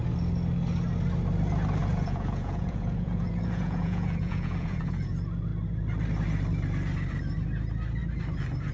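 Main battle tank's diesel engine running with a deep, steady drone as the tank drives past on its tracks, with a harsh noisy clatter layered over it.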